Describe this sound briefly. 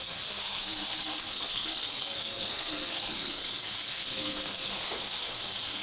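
Prawns shallow-frying in hot oil in a pan: a steady, high sizzling hiss.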